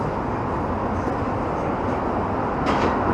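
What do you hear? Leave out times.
City street traffic noise, a steady rushing hum that swells louder throughout.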